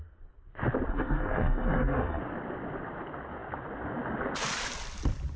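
Sea water splashing as a big tope is released and thrashes at the surface before swimming down. The splashing starts suddenly about a second in, with several sharp splashes and gurgling, and is loudest near two seconds.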